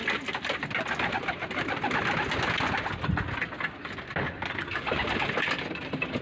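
Racing pigeons cooing in a loft, with wing flaps and short sharp clatters as birds flutter about at feeding time; the loudest clatters come about four and five and a half seconds in.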